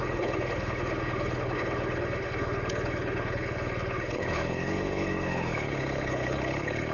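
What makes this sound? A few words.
motorcycle engine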